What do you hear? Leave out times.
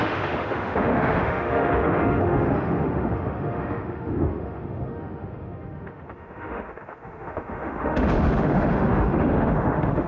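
Thunder: a sudden loud clap that rolls into a long rumble.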